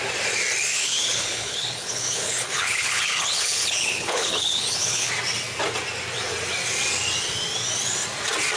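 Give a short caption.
Radio-controlled on-road cars running laps on a smooth concrete track: their motors whine up in pitch again and again as they accelerate out of the corners, with tyres squealing on the concrete.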